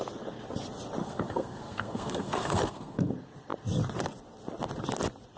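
Handling noise right at the microphone: irregular clicks, taps and rubbing as hands work a pencil close to it, the loudest click about two and a half seconds in.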